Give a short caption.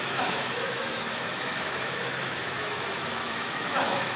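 Steady rushing background noise of a gym weight room.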